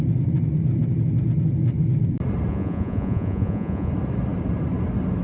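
Loud, steady rumble of a vehicle heard from inside. About two seconds in it changes abruptly to a broader, hissier roar.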